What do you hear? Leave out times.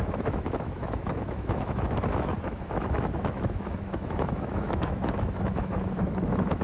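Wind buffeting the microphone in the open cockpit of an MG TD roadster on the move, over the steady drone of its four-cylinder engine.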